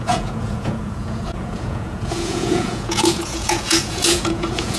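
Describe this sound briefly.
A blue plastic spatula rubbing aluminium tape down onto the clear plastic dust case of a Makita cyclone vacuum attachment, a continuous rasping scrape.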